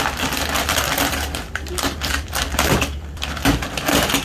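Plastic courier bag crinkling and crackling as it is pulled and torn open by hand: a run of irregular crackles, with a few louder snaps in the second half.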